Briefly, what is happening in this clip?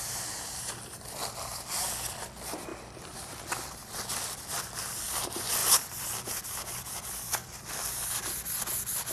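Paper towel rubbing and crinkling against the metal of a dismantled Hardinge cross slide as it is wiped clean, with a few small clicks of metal parts being handled.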